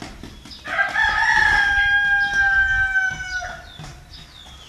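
A rooster crowing once: one long call of about three seconds, held steady and dipping in pitch at the end.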